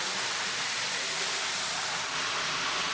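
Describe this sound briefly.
Water rushing and hissing as it is worked through a soaked rug with a hose wand, in several cut-together stretches.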